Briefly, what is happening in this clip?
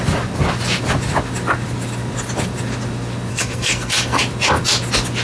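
Hands working a clay slab with plastic cookie cutters on a cardboard sheet: light scraping and rustling.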